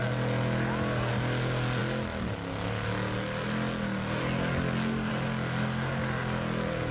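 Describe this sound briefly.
Lifted Ford pickup mud truck's engine running hard and revving as it churns through deep mud.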